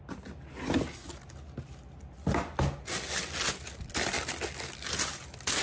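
Cardboard shoe box being opened, with two sharp knocks about two and a half seconds in. Tissue wrapping paper then crinkles and rustles in a series of bursts as it is unfolded from around the shoes.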